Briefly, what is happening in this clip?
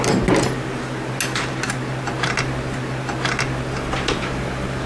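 Light metal clicks and taps of hand tools and small parts being worked on a DeWalt DW788 scroll saw's head, most likely Torx screws being undone.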